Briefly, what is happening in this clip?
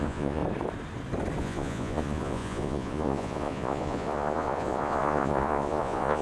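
Engines of several Sodi RT8 rental karts running around the circuit, single-cylinder four-stroke engines buzzing continuously, with several pass-bys swelling in pitch and loudness as karts come by and fade away.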